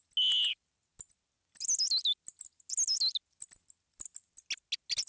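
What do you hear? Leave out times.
Redwing thrush calls: short, high falling notes in repeated bursts.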